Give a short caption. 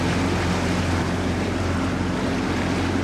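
Motorboat engine running at a steady speed, with water rushing past the hull and wind on the microphone.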